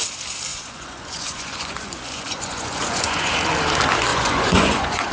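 A sledgehammer striking a pillar once near the end, followed by a few small knocks as broken pieces fall.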